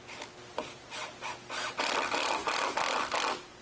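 A hand tool working wood in back-and-forth scraping strokes. The strokes start sparse, then quicken and grow louder into a near-continuous rasping before stopping suddenly about three and a half seconds in.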